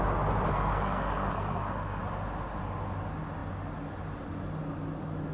Rte d'Aix, Chindrieux, France - cigales dans les platanes
Dans la côte de Groisin quelques cigales se manifestent dans les platanes, au milieu de la circulation routière.